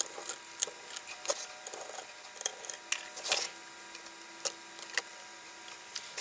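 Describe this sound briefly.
Irregular small metallic clicks, taps and light rattles as a screwdriver works screws on a hard drive's controller board and the drive's metal carrier is handled.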